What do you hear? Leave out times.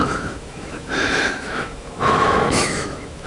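A man's heavy breathing close to a headset microphone, from the exertion of a warm-up exercise.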